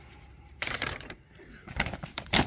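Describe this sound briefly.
Plastic wrapping of a trading-card starter pack crinkling and rustling as it is handled and opened.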